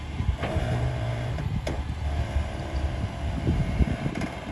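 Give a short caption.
Hummer H3 SUV engine running low and steady as it crawls down a sandstone ledge at walking pace.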